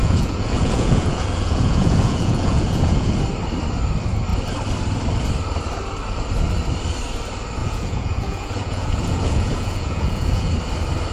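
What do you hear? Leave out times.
Motorcycle engine running steadily on the move, with wind noise over a continuous low hum.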